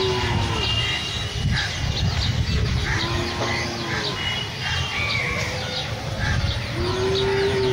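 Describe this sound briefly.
Birds calling.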